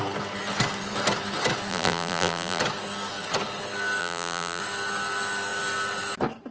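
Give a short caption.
Mortising machine running with a steady motor hum as its chisel cuts a mortise into old timber.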